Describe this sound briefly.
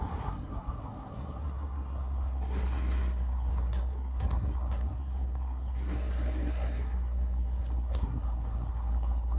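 Boat engine running at low speed during slow manoeuvring, a steady low rumble.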